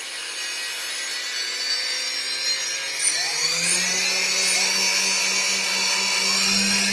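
Quadcopter brushless motors, driven by HobbyKing BlueSeries 30A ESCs on SimonK firmware, whining as the throttle is raised. Separate motor tones climb in pitch at different moments, from about three seconds in and again a little later, then hold steady. The motors are starting unevenly under the Naza flight controller.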